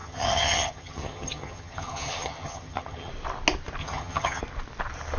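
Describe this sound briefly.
Close-miked eating of rice and curry by hand: wet chewing, many sharp mouth clicks and lip smacks, and the sticky squelch of fingers working rice into gravy.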